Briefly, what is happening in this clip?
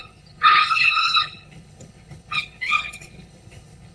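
Herring gull calling: a quick run of short, clipped notes.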